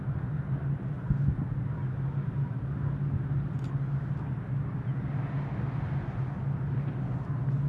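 Diesel multiple unit SA133-022 approaching the station: a steady low engine drone, with rail and engine noise growing from about five seconds in.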